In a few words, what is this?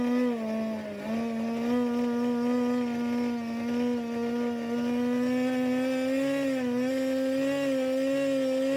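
nitro engine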